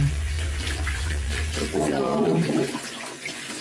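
Water tap running into a bathroom sink as lathered hands are rubbed and rinsed under the stream, washing the soap off.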